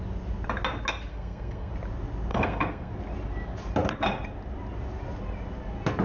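Kitchenware being set down and shifted on a granite countertop: a series of sharp clinks and knocks, several in close pairs, from plates and a metal baking tray.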